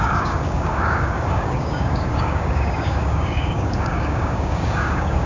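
A bird cawing over and over, about five harsh calls a second or so apart with a short gap in the middle, over a steady low rumble.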